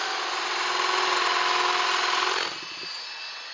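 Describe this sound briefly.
Cordless drill boring a pilot hole into a concrete floor with a masonry bit.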